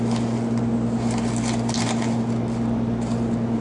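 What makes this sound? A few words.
artificial flower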